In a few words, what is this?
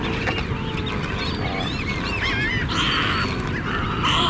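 birds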